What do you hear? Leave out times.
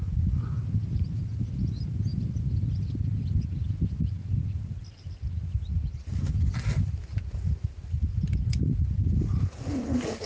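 Outdoor ambience.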